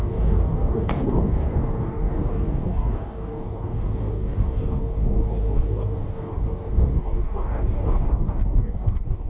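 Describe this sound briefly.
Wind buffeting the microphone as a heavy low rumble, with indistinct voices of people nearby and a steady mid-pitched hum underneath.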